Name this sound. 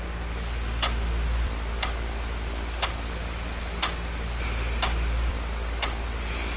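clock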